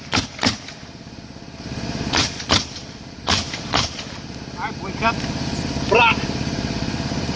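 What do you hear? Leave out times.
A steady motor drone.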